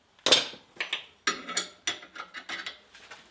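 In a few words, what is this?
file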